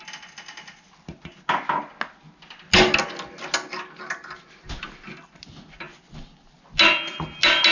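Metal clinks and rattles from a steel coil spring and its pulling wire against the mower's chute bracket as the spring is stretched and hooked on. A sharp clink about two and a half seconds in, and a cluster of clinks near the end, each ringing briefly.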